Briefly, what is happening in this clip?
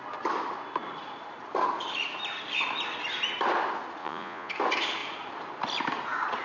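Tennis rally on a hard court.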